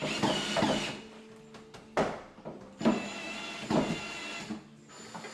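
Cordless drill with a long extension bit driving screws up through an under-cabinet range hood into the cabinet: two runs of the motor with a whine, about a second and nearly two seconds long, with a sharp knock between them.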